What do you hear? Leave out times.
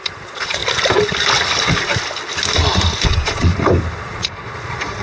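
Water splashing and sharp knocks against a small boat's hull as a hooked trout is brought alongside and landed by hand.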